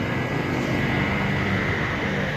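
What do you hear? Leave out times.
A steady low mechanical drone like a distant engine, with a faint steady high tone above it.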